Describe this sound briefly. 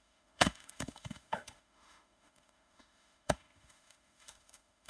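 Double-bit axe chopping into log rounds on a chopping block, splitting them.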